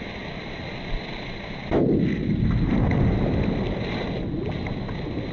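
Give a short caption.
Sodium metal reacting violently in stream water.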